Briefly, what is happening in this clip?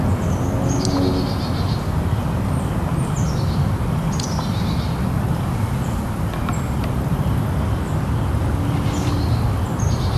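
Small shallow forest stream flowing, a steady low rush.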